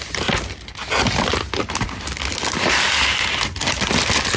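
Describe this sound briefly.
Scissors snipping, and paper packaging being torn open and crinkled by hand.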